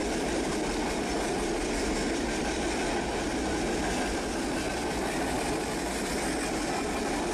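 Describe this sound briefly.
Norfolk Southern freight train's cars rolling past close by at speed, a loud, steady noise of wheels on rail that does not let up.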